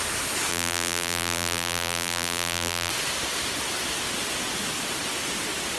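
River rapids: whitewater rushing over and around boulders, a steady, loud rush of water that fades out at the very end.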